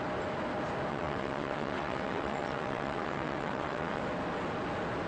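Boeing 747-8F's four GEnx-2B jet engines running at taxi power: a steady rumble with two faint, steady whining tones.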